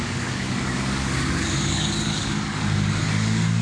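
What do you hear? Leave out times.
Road traffic: a motor vehicle's engine running close by.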